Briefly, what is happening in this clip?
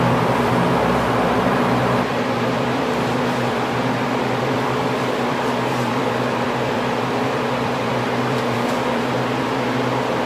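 Steady room noise.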